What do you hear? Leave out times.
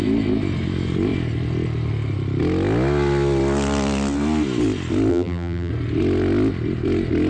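Pitster Pro LXR 155 pit bike's single-cylinder four-stroke Z155 engine through an FMF exhaust, ridden on a dirt track: the engine revs up and down over and over with the throttle and gear changes, its pitch climbing and falling.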